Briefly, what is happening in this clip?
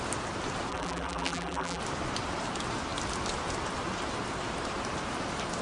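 Steady rain falling: an even hiss with many small, crisp drop ticks scattered through it.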